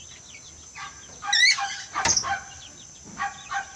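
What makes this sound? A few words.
lorikeet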